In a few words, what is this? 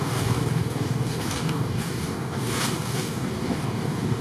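ambient noise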